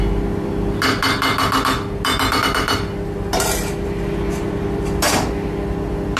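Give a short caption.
Steel spoon scooping thick tomato chutney from a steel pan into a small steel jar, clinking and scraping against the metal.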